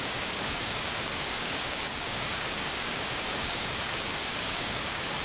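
Steady TV-style static hiss, an even white noise with no other sound in it.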